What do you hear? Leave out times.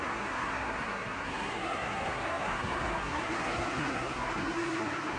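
Steady outdoor wash of wind and waves, joined a little after the midpoint by a faint, steady engine drone.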